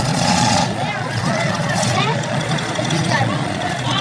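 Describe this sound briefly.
Demolition derby cars' engines running under crowd noise.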